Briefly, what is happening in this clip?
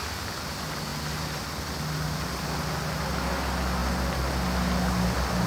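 Banana pieces in sweetened coconut milk with palm sugar boiling hard in a steel pan: a steady fizzing, bubbling hiss with a low hum underneath.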